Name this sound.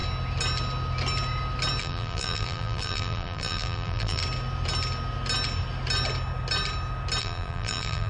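level crossing bell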